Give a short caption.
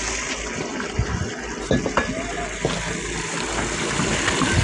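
Water running from a hose onto a concrete roof slab.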